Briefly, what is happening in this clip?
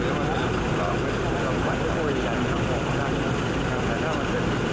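A vehicle engine idling steadily, with people talking faintly over it.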